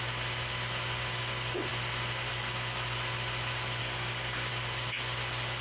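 Steady low electrical hum with faint hiss, with a faint brief knock about one and a half seconds in and a small click near the end.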